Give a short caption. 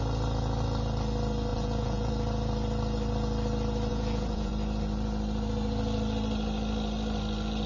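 Honda Civic engine idling through an aftermarket header and catback exhaust with no catalytic converter, heard close to the exhaust tip. It runs steadily.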